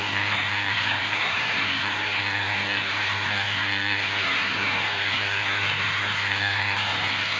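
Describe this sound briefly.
Arm-mounted marble polishing machine running, its spinning polishing head rubbing over wet marble tiles: a steady motor hum under a rough, even grinding hiss.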